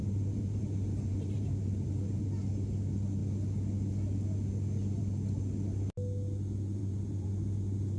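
Cabin drone of an ATR 72-600's turboprop engine and propeller heard from a seat beside it: a loud, steady low hum with fainter higher hums stacked above it. The sound cuts out for an instant about six seconds in, then resumes unchanged.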